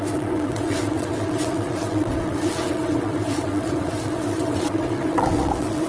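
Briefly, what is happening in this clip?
Portable induction hob running with a steady hum while butter sizzles in a frying pan.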